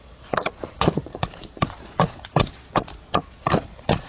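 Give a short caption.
Wooden pestle pounding garlic cloves in a wooden mortar.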